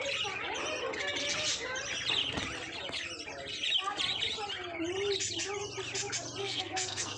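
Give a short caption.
A flock of budgerigars chirping and chattering continuously, a dense mix of rapid high chirps and warbles.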